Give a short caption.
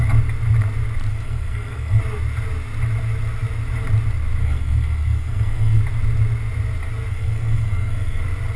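Low, muffled rumble of an off-road vehicle's engine as it drives slowly along a bumpy dirt forest trail, picked up by a camera on the hood, with wind buffeting the microphone.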